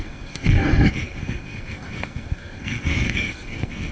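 A sharp knock, then a short clatter of knocks about half a second later, from handling around the ATV's bare frame and plastic bodywork with the seat off. Fainter scuffing follows.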